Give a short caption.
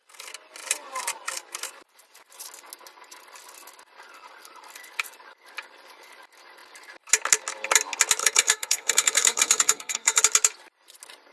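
Kitchen preparation sounds: scattered handling noises.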